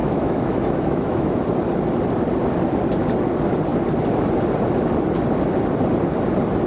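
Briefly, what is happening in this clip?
Steady in-flight cabin noise of a Boeing 737-500: a dense rush of airflow and engine drone heard from a window seat.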